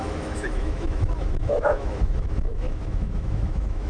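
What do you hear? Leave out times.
Outdoor ambience of a low, uneven rumble and a faint steady hum.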